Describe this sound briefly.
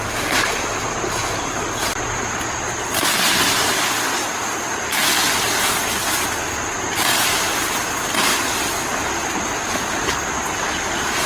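Hands digging and scraping at soil and dry leaf litter in grass, with about five short loud rustling scrapes.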